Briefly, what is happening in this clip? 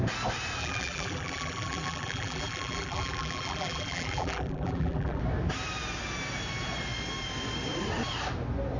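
A handheld power tool, drill-like, runs in four bursts. Its whine drops in pitch through each run, and the last burst is short.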